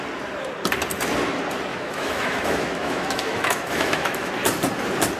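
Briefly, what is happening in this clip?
Sharp, irregular clacks of foosball play, the hard ball struck and banging against the table, over a steady murmur of many voices.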